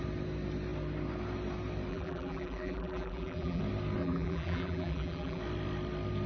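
Excavator-mounted Pladdet hydraulic vibratory plate running on top of a wooden post, vibrating it down into the ground, over the mini excavator's diesel engine. It is a loud, steady hum with one constant tone above it.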